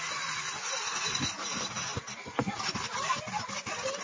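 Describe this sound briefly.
Small hand-held rotary tool spinning a pink abrasive stone bit against an old rusty steel turnbuckle, grinding off the rust: a steady high whine with a rasping grind, dipping briefly a few times as the bit is lifted and set down again.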